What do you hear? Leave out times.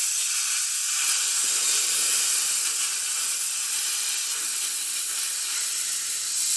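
Bestarc BTC500DP plasma cutter cutting through the Jeep's steel frame rail, a steady high hiss of arc and air. It drops back and starts again several times.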